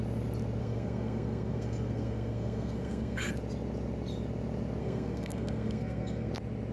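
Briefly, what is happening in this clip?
A ship's engine running on passage, heard on deck as a steady low hum made of several held tones, with faint wash and wind noise over it.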